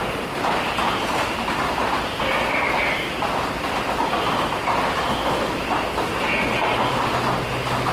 Woody House, 埔里鎮桃米里 - rain
Frog calls, rain
Zoom H2n MS+XY
Nantou County, Taiwan